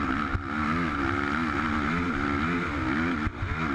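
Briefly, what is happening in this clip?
Single-cylinder four-stroke sport ATV engine heard from on board, run hard over rough dirt.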